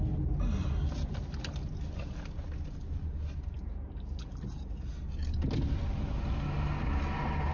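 Low, steady rumble of a car's engine and running gear heard inside the cabin, swelling about five and a half seconds in, with scattered small clicks and rustles.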